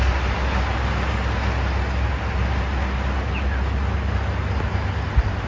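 Steady rain hissing over a low rumble. A single short, falling chirp about three and a half seconds in, and a couple of low thumps near the end.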